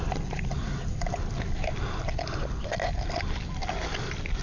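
Scattered small clicks and rustles of hands unhooking a frog lure from a caught snakehead, heard over a low steady rumble.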